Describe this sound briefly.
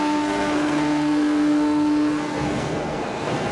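Heavy forging press and forging manipulator running: a loud, steady machine noise with a constant humming tone.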